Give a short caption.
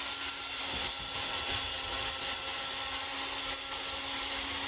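Handheld rotary tool running steadily at speed with a small disposable wire brush, scrubbing dirt off a Japanese motorcycle engine: a constant motor whine under a harsh scratching hiss.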